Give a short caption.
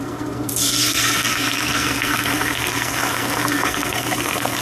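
Beaten eggs poured into a hot nonstick frying pan, sizzling in the bubbling fat with small pops.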